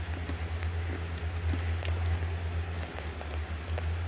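Light rain pattering, with scattered sharp ticks and a steady low rumble underneath.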